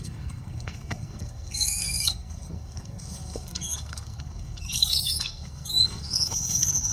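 High-pitched squeaky animal calls in a few short warbling bouts, the last a longer held whine near the end, over a steady low rumble.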